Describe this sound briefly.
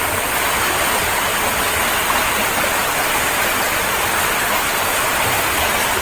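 Steady rushing of flowing water, like a forest stream.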